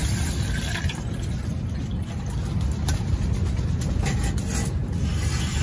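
Hot water poured from a jug into a mixing bowl, with a few light clicks of handling. A steady low rumble of wind buffeting the tent runs underneath.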